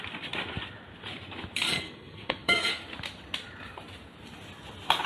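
A stainless steel mixing bowl knocks and clinks, with paper rustling, as sifted flour and cocoa powder is tipped and brushed off baking paper into it. A louder, steady brushing scrape starts about four and a half seconds in.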